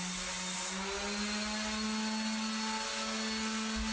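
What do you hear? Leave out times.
Corded handheld electric power tool running steadily as it is worked over a wooden floor.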